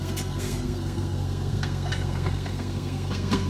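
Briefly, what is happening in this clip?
JCB 3DX backhoe loader's diesel engine running steadily while the backhoe arm digs and swings soil, with a few sharp knocks from the working digger.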